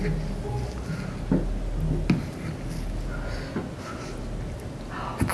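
Close-miked eating sounds: a metal spoon scooping soft whipped-cream roll cake, with soft mouth sounds and a couple of sharp clicks.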